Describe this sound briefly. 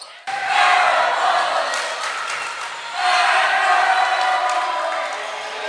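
Basketball game in a large gym: a ball bouncing on the court amid players' and spectators' voices echoing in the hall.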